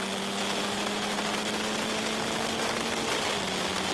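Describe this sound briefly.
Single-seater race car's engine at full racing speed, heard onboard.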